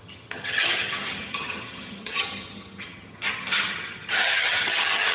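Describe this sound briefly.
A hand trowel scraping across a wall as it spreads and blends decorative paint, in two passes.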